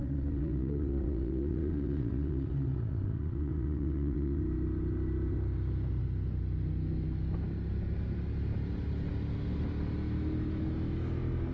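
A road vehicle's engine runs at a steady cruise with a continuous low rumble. Its pitch drifts gently and rises a little near the end.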